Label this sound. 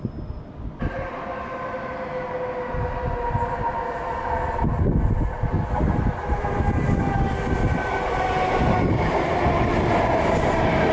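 electric train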